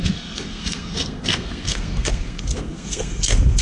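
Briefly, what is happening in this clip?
Spoon scraping the scales off a common carp.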